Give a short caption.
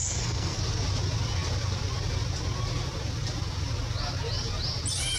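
Outdoor ambience with a steady low rumble and a hiss.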